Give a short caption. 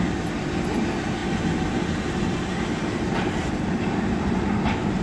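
Düsseldorf Airport SkyTrain (H-Bahn suspended monorail) car running along its overhead guideway, heard from inside the car.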